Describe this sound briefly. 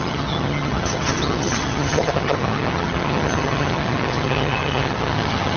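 Steady background noise of distant road traffic, with a few faint knocks.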